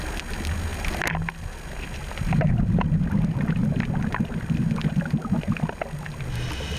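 Underwater sound of a scuba diver's breathing through a regulator: a burst of exhaled bubbles rumbles for about three seconds in the middle, over a steady low rumble and scattered sharp clicks.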